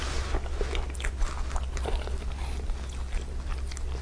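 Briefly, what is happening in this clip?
A person eating cake close to the microphone: irregular bites, crunches and chewing, over a steady low hum.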